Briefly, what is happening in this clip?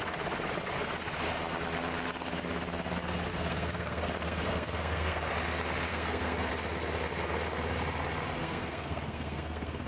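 US Navy H-60 Seahawk helicopter's rotor and twin turboshaft engines at takeoff power as it lifts off and flies away from the deck, loud and steady.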